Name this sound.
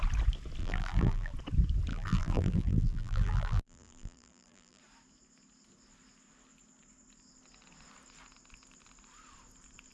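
insects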